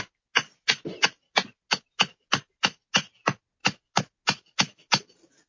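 A hammer driving a stake into garden soil: about eighteen sharp, evenly paced blows, roughly three a second, stopping a little over four and a half seconds in.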